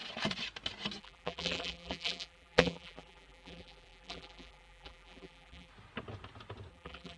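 Handling noise: rustling and scattered light knocks of wood, with one sharp knock about two and a half seconds in and quieter ticks after.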